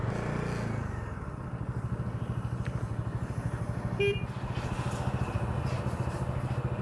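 Bajaj Dominar 400's single-cylinder engine running steadily while the motorcycle is ridden. A short beep sounds once about four seconds in.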